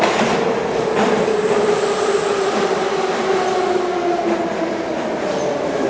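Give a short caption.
Kyiv metro train of Soviet 81-717/714-type cars pulling into the station and braking, a whine that falls steadily in pitch as it slows over a steady rumble.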